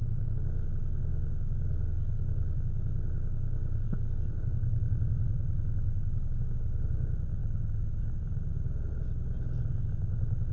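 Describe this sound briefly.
Boat engine running steadily, a loud, even low rumble.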